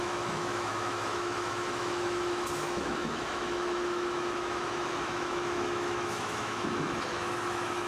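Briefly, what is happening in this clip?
Gnutti rotary transfer machine running with a steady, loud mechanical hum that holds one constant tone, with a few light clicks and knocks now and then.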